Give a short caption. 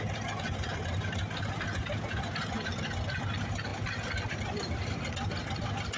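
John Deere 320 tractor's two-cylinder engine running steadily at low speed as the tractor drives slowly past.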